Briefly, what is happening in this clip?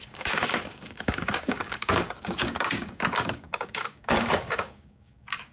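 Die-cast and plastic toy ambulances handled by hand: scattered clicks and light clatter as doors and parts are worked and the toys are knocked together and rattled against clear plastic storage bins.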